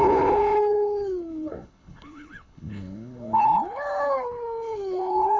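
Pet dog howling: one long howl that slowly falls in pitch, a short break with soft whines, then a second long howl from about three and a half seconds in that steps up in pitch and eases back down.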